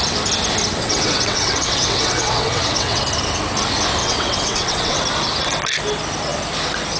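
Dense, rapid high-pitched chirping of insects, steady throughout, with a single sharp click about five and a half seconds in from the camera being handled.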